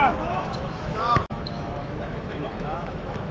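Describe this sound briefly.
Players shouting during play, with sharp thuds of a football being kicked and bouncing on a hard court surface.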